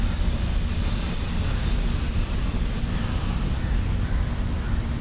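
Steady low rumble of outdoor background noise, with a faint high whine that rises and falls about three and a half seconds in.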